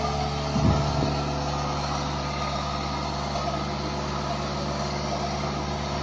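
A milking machine's electric vacuum pump running with a steady hum, with a single knock about half a second in.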